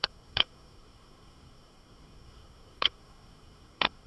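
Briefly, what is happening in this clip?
Computer mouse buttons clicking, about twenty sharp single clicks and quick double-clicks at irregular intervals over a faint steady hiss.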